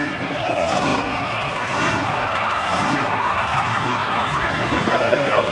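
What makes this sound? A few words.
monster truck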